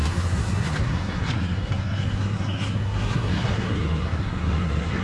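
Auto-rickshaw's small engine idling steadily with a low rumble, heard from inside the open cab.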